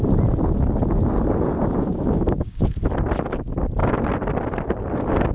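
Wind buffeting the microphone, a loud, gusty rumble that dips briefly about three seconds in.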